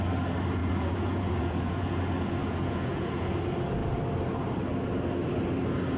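Steady mechanical drone of running machinery: a low hum with a few steady tones over an even rush of noise.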